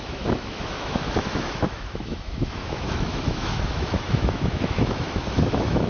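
Small waves breaking and washing up a pebble shore, with wind buffeting the microphone in frequent low thumps.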